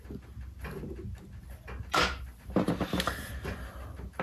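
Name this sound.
electric screwdriver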